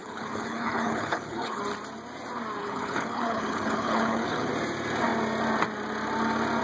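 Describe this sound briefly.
International Cub tractor's small four-cylinder flathead engine running steadily while pulling its cultivators through the soil.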